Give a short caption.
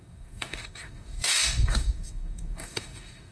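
Small plastic slime jars and bottles being handled, opened and squeezed out, making an irregular string of clicks, crackles and squishes.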